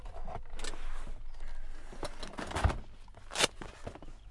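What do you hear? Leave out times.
Gear and bags being handled in a Toyota Sienna minivan's cargo area and its rear seats being folded flat.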